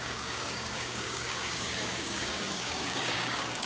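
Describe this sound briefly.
Ives toy-train electric motor running along the track, its commutator patched with a copper penny where a plate was missing: a steady whirring rattle of motor and wheels over a low hum.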